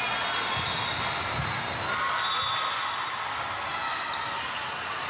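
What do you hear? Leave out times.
Indoor volleyball rally: the ball is struck with hollow thumps and sneakers squeak on the sport court, over a steady din of crowd chatter in a large hall.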